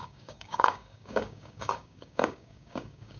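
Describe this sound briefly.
Close-up biting and chewing of water-soaked terracotta clay pieces, which are very soft: a string of irregular crunches.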